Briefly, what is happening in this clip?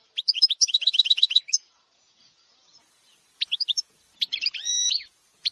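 Caged finches singing in fast trilled phrases: five bursts separated by short pauses.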